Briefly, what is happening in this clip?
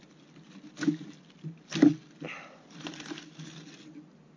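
Chinese ferro rod struck with a scraper over birch-bark tinder: several sharp scrapes.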